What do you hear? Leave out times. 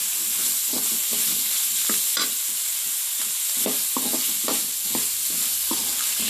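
Bitter gourd pieces frying with onion, garlic and spices in a metal kadai, with a steady sizzle. A slotted metal spoon stirs them, scraping and clinking against the pan at an uneven pace.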